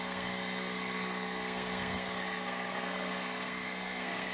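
Electric pressure washer running with the trigger held, its motor and pump humming at a steady pitch under the hiss of a foam cannon spraying soap foam onto a car.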